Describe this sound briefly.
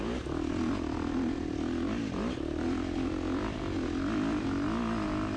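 2023 KTM 350 XC-F dirt bike's single-cylinder four-stroke engine running hard, its pitch rising and falling over and over as the rider works the throttle.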